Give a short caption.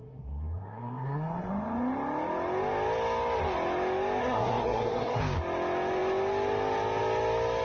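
BMW M5's V8 engine revving through an Akrapovič exhaust, the pitch climbing and falling with each rev.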